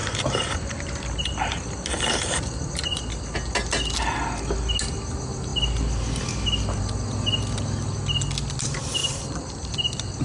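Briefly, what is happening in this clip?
Crab shells being cracked and picked apart while eating, heard as scattered sharp cracks and clicks.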